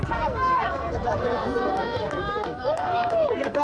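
Spectators' voices on the sideline of a soccer game, several people talking and calling out at once, with a quick series of sharp clicks in the second half.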